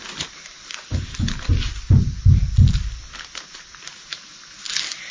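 Hands working loose soil into a plastic nursery bag: crackling and rustling of crumbly soil and plastic, with a run of low, dull thuds in the middle.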